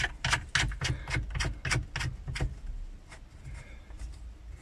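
Plastic phone cradle being turned and worked by hand on its dashboard mount, giving a quick run of plastic clicks, about three a second. The clicks die away after about three seconds, with a few fainter ones after.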